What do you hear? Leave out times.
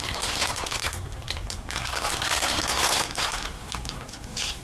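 Plastic courier mailer bag and bubble-wrap packaging crinkling and rustling as they are handled and opened, in bursts with short pauses.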